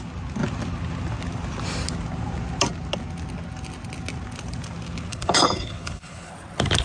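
A low steady hum from a small gas burner flame heating the grain puffer, with a few sharp handling clicks and a ringing metal clink about five seconds in.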